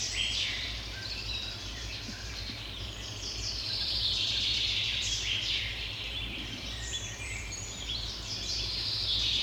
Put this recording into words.
Small island on the Volga river. Massive mosquitos attack. Birds singing contest. Frogs and reptiles moving in the grass. Recorded with Tereza Mic System - Zoom F6